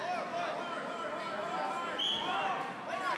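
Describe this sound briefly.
Spectators' voices in a gym, several people talking and calling out over one another.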